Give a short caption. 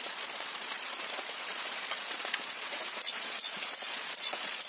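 Metal spatula scraping and stirring whole spices as they dry-roast in an aluminium kadai, the seeds and dried chillies rattling and clicking against the pan over a steady hiss.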